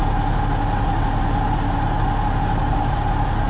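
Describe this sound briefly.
Semi truck's engine and road noise heard from inside the cab, a steady drone at cruising speed with a constant high hum over it.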